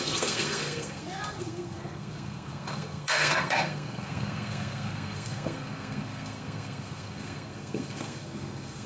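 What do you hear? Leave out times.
Dishes and cutlery clattering at a kitchen sink.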